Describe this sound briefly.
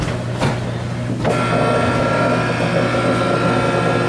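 HP DeskJet 2842e flatbed scanner scanning a page.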